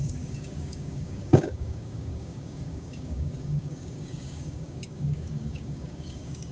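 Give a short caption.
Low, steady rumble of a stationary car idling, heard from inside the cabin.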